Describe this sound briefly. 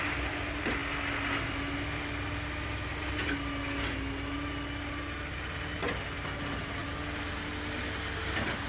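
Heavy diesel engines of a concrete transit mixer truck and a truck-mounted concrete pump running steadily.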